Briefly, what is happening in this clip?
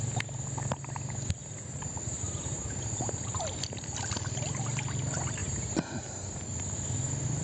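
Water splashing and sloshing as hands work inside a submerged net fish trap, with water trickling and dripping.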